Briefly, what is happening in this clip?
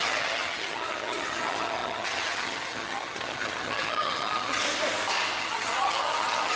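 Indoor ice hockey game: players and spectators shouting, with frequent clacks of sticks on the puck and thuds against the boards, echoing in the rink.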